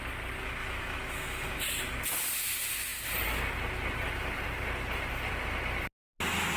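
Ready-mix concrete truck's engine running steadily at low revs, with a short hiss of air about a second in.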